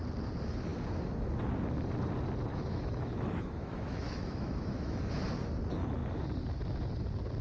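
Heavy wind buffeting on a GoPro's microphone while skiing fast, at about 65 to 70 km/h, with a few short higher hisses of ski edges carving the groomed snow.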